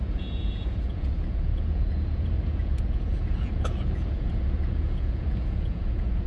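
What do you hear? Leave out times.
Steady low rumble of a car being driven through a flooded street, heard from inside the cabin, with other traffic around it. Brief faint high tones come through a few times.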